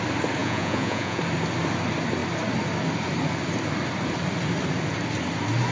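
Lamborghini Aventador's V12 engine idling steadily.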